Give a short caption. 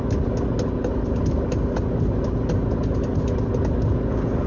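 Semi-truck's diesel engine running with a steady low rumble, heard inside the cab.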